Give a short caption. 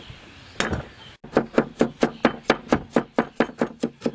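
Knife chopping garlic cloves on a wooden cutting board.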